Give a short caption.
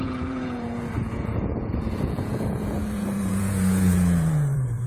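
BMW E30 3 Series coupe's engine held at a steady high note as the car approaches.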